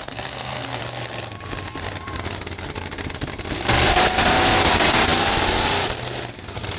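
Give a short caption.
Monster truck engine running and revving.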